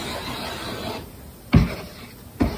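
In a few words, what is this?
wood knocks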